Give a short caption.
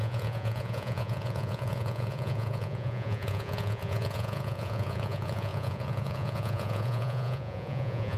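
Modified pulling truck's engine running hard under full load as it drags a weight-transfer sled, a loud, steady exhaust note.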